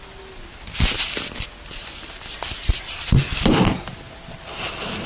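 Handling noise from the recording device as it is moved and covered: short bursts of rustling with a few sharp knocks, the loudest about three to three and a half seconds in.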